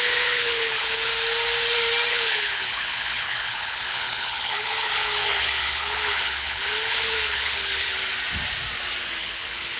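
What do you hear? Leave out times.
A steady machine whine over a rushing hiss.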